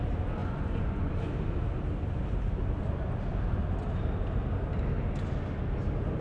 berlin, friedrichstr., kontorenhaus - entry hall
echoes and ambient in the huge entrance hall of Kontorenhaus. the building hosts agencies, small businesses, a restaurant and a hotel.